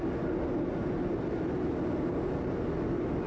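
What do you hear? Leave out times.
Seoul Subway Line 5 train heard from inside the car while running between stations in the tunnel: a steady, loud rumble of wheels on rail and traction motors.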